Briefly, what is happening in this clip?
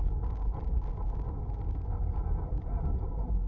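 Radio-controlled car running along pavement, heard from a camera mounted on the car: a steady motor and gear whine over heavy rumble, with scattered clicks and rattles from the chassis and wheels.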